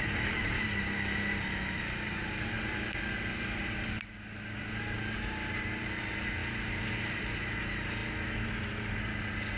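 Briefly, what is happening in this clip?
ATV engine running steadily while riding along a dirt and gravel trail.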